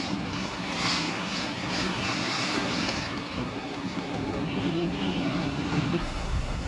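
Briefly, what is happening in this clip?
Sportfishing boat underway: its engines running steadily, mixed with wind and the rush of water from the wake.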